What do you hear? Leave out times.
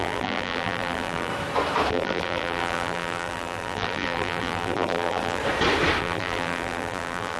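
Aerial fireworks going off in an irregular string of sharp bangs and crackles over a continuous rumble.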